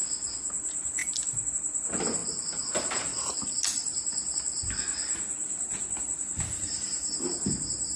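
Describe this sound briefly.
Crickets trilling steadily: one continuous high trill.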